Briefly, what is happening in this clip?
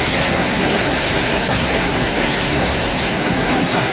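Water dripping and showering from a mossy limestone cliff onto the rock and wet path below, a steady, even hiss of falling drops and spray like rain.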